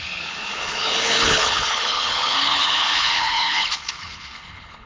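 Arrma Limitless RC speed-run car at speed: a high-pitched whine from its brushless electric motor and drivetrain that builds over the first second and a half, holds, then drops off at about four seconds and fades away.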